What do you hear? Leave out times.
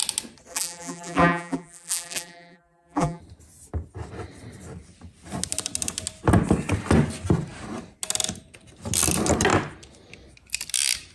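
Pinch-clamp crimping tool closing a clamp onto a brass fitting in blue PEX air line, amid irregular clicks, knocks and clatter of tools and fittings handled on a wooden workbench.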